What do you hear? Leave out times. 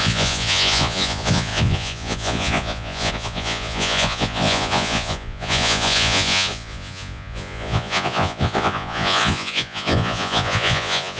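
A 2019 Panini Absolute Football trading-card box and its packs being opened by hand.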